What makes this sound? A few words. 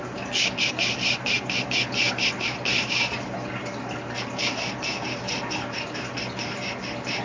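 wood-burning pen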